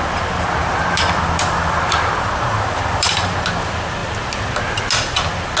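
Scattered light metal clicks, about eight at irregular intervals, as a hex key is worked in a socket-head screw to snug up a clamp on the milling-machine vise setup.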